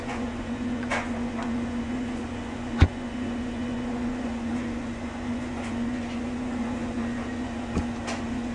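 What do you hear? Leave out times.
Steady indoor machine hum with a constant low tone.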